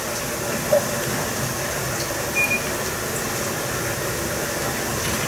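Steady hiss of kitchen background noise, with a soft click about a second in and a short beep about two and a half seconds in.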